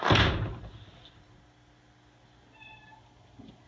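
A loud thump about a third of a second in, then a brief, faint meow from a domestic cat about three seconds in.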